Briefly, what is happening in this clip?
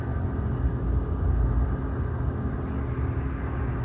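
Steady low background rumble with a faint hum, no distinct events: room noise such as a running appliance or ventilation.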